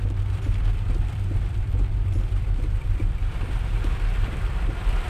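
Heavy rain pattering on a car's roof and windshield, heard from inside the cabin, over the steady low rumble of the car driving.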